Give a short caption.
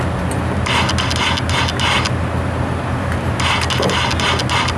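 Piston rings scraping and rubbing against the bore of a new GY6 150cc cylinder as the piston is pushed and tilted into it by hand, in three short bursts of rubbing.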